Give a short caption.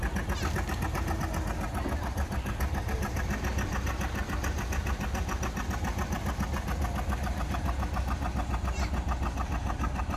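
Small wooden fishing boat's inboard engine running steadily close by, a fast, even beat.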